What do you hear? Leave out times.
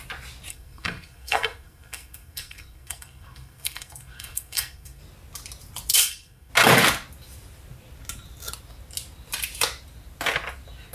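Gift-wrapping paper and a plastic-packaged hairbrush being handled.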